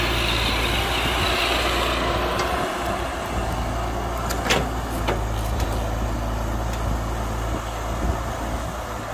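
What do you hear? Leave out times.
Heavy diesel machinery running steadily at a dig site: an excavator working beside a dump truck, with a deep engine drone under a wide mechanical rumble. A few sharp knocks come through.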